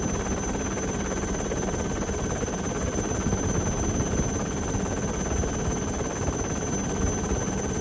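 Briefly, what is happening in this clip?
Helicopter engine and rotors running steadily, heard from on board as a constant loud drone with a thin high whine over it.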